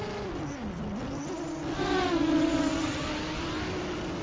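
Racing quadcopter's motors and propellers whining under throttle on a 4S battery. The pitch drops about a second in as the throttle eases off, climbs back and is loudest just after two seconds, then holds steady.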